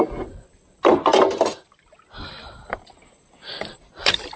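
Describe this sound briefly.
Irregular knocks, bumps and scrapes on wooden canoe hulls as they are handled and stepped in, with water sloshing around them.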